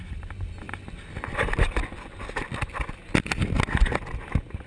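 Action camera on a moving bicycle: irregular knocks and rattles from the camera being handled and jolting in its mount, over a low wind rumble on the microphone. The knocks are loudest and come thickest around the middle.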